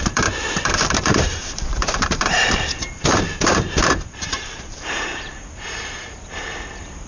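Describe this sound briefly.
Sheet-metal knocking and clatter as a turbine vent's collar base plate is forced again and again under a ribbed metal roof panel, snagging on a washer underneath.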